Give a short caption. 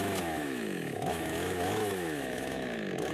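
Two-stroke chainsaw revved over and over.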